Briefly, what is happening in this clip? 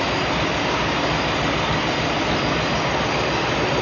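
Valmet 500 tractor's three-cylinder diesel engine running steadily while the tractor is driven slowly into the hall. Its exhaust manifold leaks badly through a hole.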